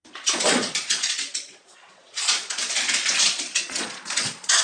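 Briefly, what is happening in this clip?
A mameshiba (small Shiba Inu) clattering across a wooden floor, its claws clicking and scrabbling rapidly on the boards.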